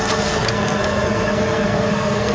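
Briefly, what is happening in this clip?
Steady hum of running machinery with several held tones over a light hiss, and a few short knocks.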